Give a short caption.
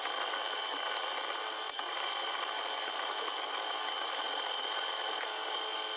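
Electric cable-stripping machine running steadily as single-core 185 mm aluminium-armoured cable is fed through its rollers and cutting blade.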